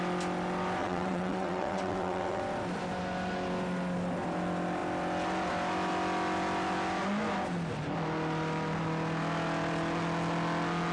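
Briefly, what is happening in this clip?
Turbocharged Saab 900 inline-four race engine running hard under throttle, heard from inside the cabin.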